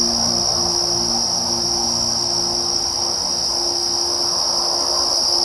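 Steady high-pitched chorus of crickets trilling without a break, over a few faint, sustained low drone tones.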